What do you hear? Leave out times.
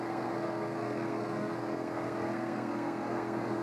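Stock car V8 engine idling steadily.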